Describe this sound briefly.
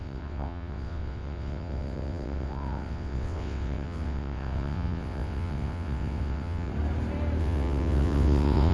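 Heavy MAN TGS truck's diesel engine working hard under load as it hauls a low-bed trailer carrying a crawler crane.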